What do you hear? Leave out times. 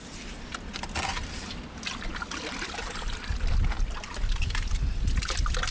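Shovel scraping and scooping wet mud and hands sloshing through muddy groundwater in a flooded privy pit, with trickling and splashing.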